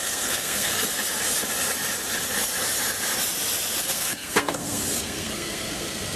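Plasma cutter torch cutting 10 mm steel plate: a loud steady hiss of the plasma arc and compressed air for about five seconds. Then the arc cuts off with a click, and a quieter steady air hiss carries on: the torch's post-flow air cooling the hot nozzle and electrode after the cut.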